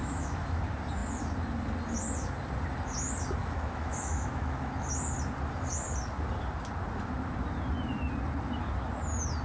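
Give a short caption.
Outdoor lakeside ambience with a steady low rumble.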